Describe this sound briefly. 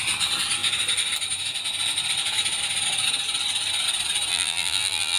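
16mm-scale live-steam locomotive running on garden railway track.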